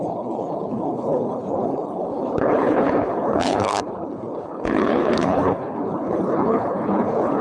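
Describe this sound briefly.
Two sudden short bursts from an A-10's 30 mm GAU-8 rotary cannon.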